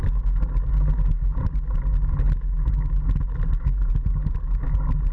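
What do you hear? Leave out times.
Mountain bike riding over a rough dirt track, heard through an action camera riding along: a steady low rumble of ride and wind noise, with occasional knocks and rattles from the bumps.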